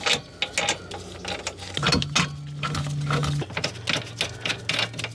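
Metal parts clinking and knocking as a drive axle is worked into the rear wheel hub: a quick, uneven series of clicks and knocks, with a low steady hum joining about two seconds in.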